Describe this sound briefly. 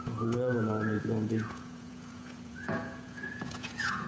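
Metal spatula clicking and scraping against a skillet of frying pancakes, over a steady low hum. A person whistles a tune in short phrases, with a few brief murmurs of voice.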